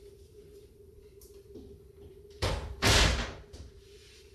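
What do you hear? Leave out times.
Shower running.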